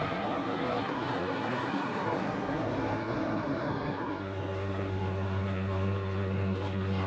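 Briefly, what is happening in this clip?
Diesel tractor engines working hard under ploughing load.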